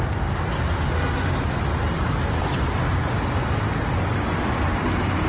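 Steady hum of car engines and road traffic, with one short knock just after the start.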